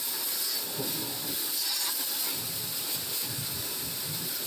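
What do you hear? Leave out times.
A high-pressure washer's water jet hissing against a tractor's steel hitch and linkage, with the washing pump running underneath.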